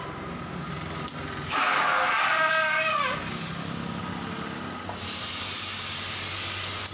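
Compressed air hissing steadily from an air hose chuck into the inner tube of a tractor tyre for about two seconds past the middle. Earlier, about one and a half seconds in, a loud pitched sound slides downward for a second and a half, the loudest thing here.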